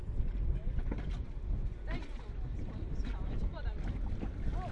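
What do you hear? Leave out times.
Wind buffeting the microphone as a dense, uneven low rumble.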